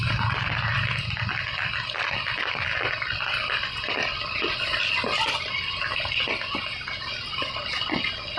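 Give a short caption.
Rain falling on leaves and foliage: an irregular patter of many drops.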